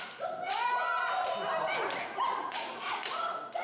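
A rapid, irregular series of sharp slaps, about two a second, with voices crying out between them.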